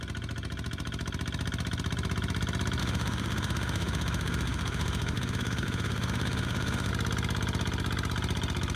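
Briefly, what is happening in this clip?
Single-cylinder diesel engines of two-wheel walking tractors running steadily while hauling trailers of rice sacks through deep mud.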